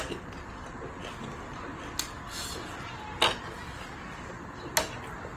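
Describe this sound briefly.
Metal spoons and forks clicking against ceramic plates, a few sharp separate clicks spread through a faint steady room hiss.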